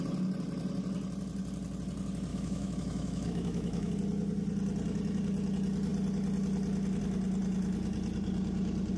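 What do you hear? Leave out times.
Ford Gen 2 Coyote 5.0 V8 idling steadily just after a cold start on a MoTeC M1 engine computer, running smoothly without stumbling.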